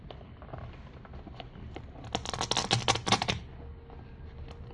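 Hook-and-loop strap on a sneaker being peeled open: a loud crackling rip lasting about a second, a little past the middle, among soft handling taps and rustles.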